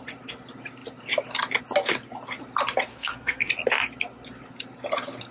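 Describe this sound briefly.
Close-miked eating of abalone jajang noodles: wet chewing and mouth clicks, irregular and many, with light taps of chopsticks picking food from the grill pan.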